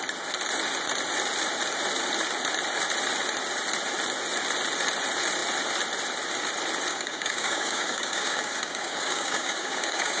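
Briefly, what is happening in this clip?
Hail and heavy rain pelting window glass in a dense, steady clatter of countless small hits, loud enough that the listener says they can't even hear.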